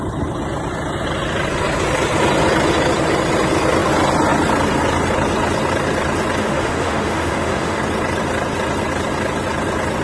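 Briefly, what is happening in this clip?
Volvo FH 500 truck's 13-litre straight-six diesel idling steadily.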